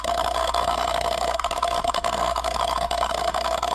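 A loud, steady buzzing drone like an idling motor, with fast, irregular clicking running through it.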